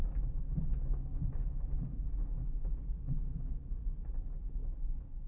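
Hyundai Terracan's 3.5-litre V6 running steadily under light load, heard from inside the cabin as a loud low drone. Frequent short knocks and rattles from the suspension and body as the SUV rolls over a rough, snow-covered dirt track.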